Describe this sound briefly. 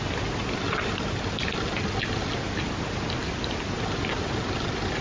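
A person chewing a mouthful of chocolate peanut butter pie with a soft crust, mouth closed.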